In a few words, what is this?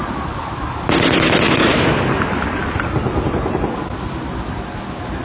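gunfire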